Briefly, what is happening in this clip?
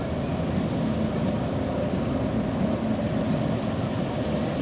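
Steady low drone of ship engines, with faint steady tones and no change in level.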